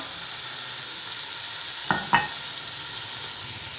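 Onions, garlic-ginger and tomato paste frying in hot oil in a metal pot with spices just added: a steady sizzle. A metal slotted spoon clinks twice against the pot a little after two seconds in.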